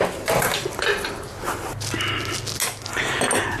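Coil of aluminum bonsai wire being handled and pulled off: light metallic clinks and rustling, with a few scattered clicks and one sharper click a little before the end.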